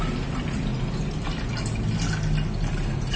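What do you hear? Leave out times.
Water pouring in a steady stream from a plastic jug into the open clear plastic tank of a pressure sprayer, filling it.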